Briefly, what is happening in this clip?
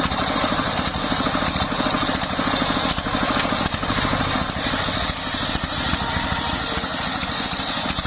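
Belt-driven circular saw blade ripping timber lengthwise, with the stationary engine that drives it running steadily underneath. The blade's high cutting whine comes and goes as the plank is pushed through.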